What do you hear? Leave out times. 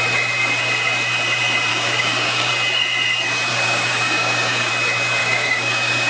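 Bandsaw running and cutting through a quilted maple neck blank: a steady motor hum with a thin high whine over the rasp of the blade. It comes in suddenly and holds steady.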